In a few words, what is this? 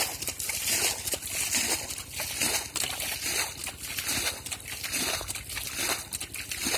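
water splashing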